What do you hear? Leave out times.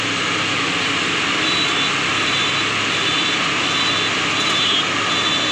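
Zoomlion combine harvester's engine and threshing machinery running steadily in a constant hum.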